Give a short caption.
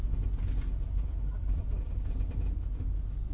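Steady low rumble of a bus in motion, engine and road noise heard from inside the bus.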